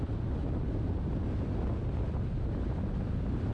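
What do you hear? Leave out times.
Steady rumble of a car driving at speed: road and wind noise, heaviest in the low end, with wind on the microphone.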